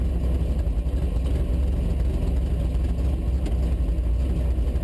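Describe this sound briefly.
1972 Dodge Dart drag car's engine, heard from inside the cabin. A loud low rumble at idle.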